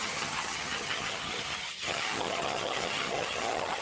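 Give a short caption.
High-pressure washer jet blasting water and mud off a truck's tyre and steel wheel rim: a loud, steady hiss that swells and dips slightly as the lance is swept across the wheel.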